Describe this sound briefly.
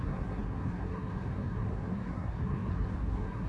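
Car driving: a steady low rumble of engine and road noise.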